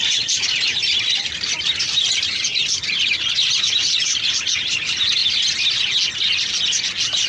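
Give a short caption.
Dense, continuous high-pitched chirping and chattering of many small birds, with no let-up.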